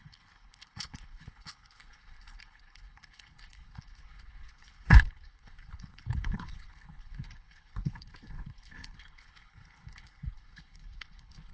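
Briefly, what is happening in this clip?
Underwater ambience picked up by a diver's camera: a faint steady hiss with scattered clicks and knocks.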